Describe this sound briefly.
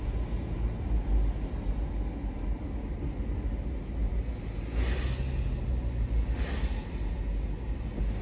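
Car driving on a wet road in the rain, heard from inside the cabin: a steady low rumble of the engine and tyres.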